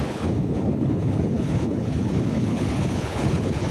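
Strong storm wind blowing in gusts through palms and trees, buffeting the phone's microphone with a loud, rough low rumble.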